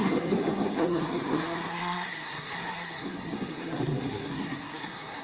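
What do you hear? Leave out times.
Off-road trial Suzuki Samurai's engine working under load as the 4x4 crawls through brush.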